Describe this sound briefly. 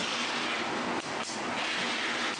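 Automatic L-bar shrink-film sealer running in a cycle.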